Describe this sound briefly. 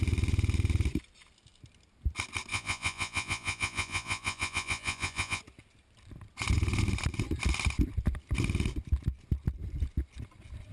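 Airsoft rifles firing four full-auto bursts, each a rapid mechanical rattle of shots.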